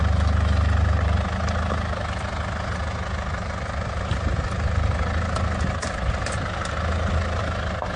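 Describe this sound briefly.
A 4x4's engine running at low revs as it crawls down a rocky, rutted lane.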